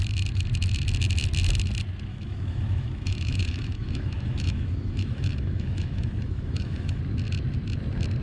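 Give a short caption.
Bicycle rolling along tarmac, picked up by a bike-mounted camera.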